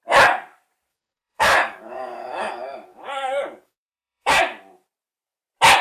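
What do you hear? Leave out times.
Shiba Inu barking at a toy ball: four sharp, loud barks.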